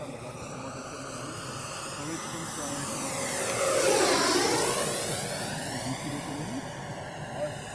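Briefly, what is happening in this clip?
Electric ducted fan of an RC De Havilland Vampire model jet, an FMS 64 mm 11-blade fan on a 4S motor, whining as the model makes two low passes.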